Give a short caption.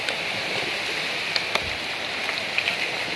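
Steady rain falling, an even hiss sprinkled with the ticks of single drops.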